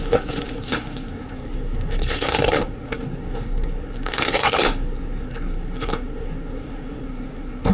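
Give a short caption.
A trading card pack's foil wrapper being torn open and crumpled, in a run of rustling, tearing bursts as the cards are handled.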